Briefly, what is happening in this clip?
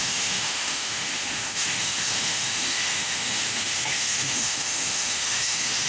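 Yogurt-marinated chicken pieces sizzling in a hot pan of onion-tomato masala as they are stirred with a wooden spoon.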